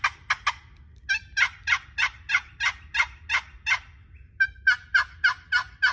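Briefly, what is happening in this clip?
Wooden turkey box call (Purpleheart lid over a Sycamore box, Purpleheart base) worked by hand, giving runs of quick yelping notes in imitation of a wild turkey.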